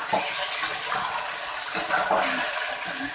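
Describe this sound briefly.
Steel spatula stirring and scraping chicken with onions and ground masala paste around a metal kadhai, the masala sizzling as it fries. The scrapes come irregularly over a steady hiss.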